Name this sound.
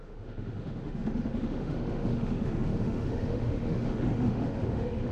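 train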